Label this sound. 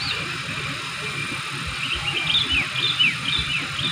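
bulbul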